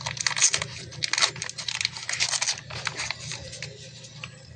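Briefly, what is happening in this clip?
Plastic packaging crinkling and rustling in a quick, irregular run of crackles.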